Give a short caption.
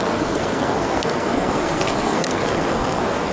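River current rushing steadily through a riffle, heard with the microphone close to the water surface.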